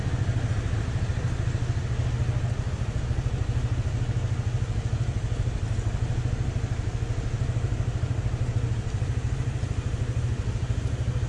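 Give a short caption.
Yamaha NMAX 155 scooter's single-cylinder engine idling steadily.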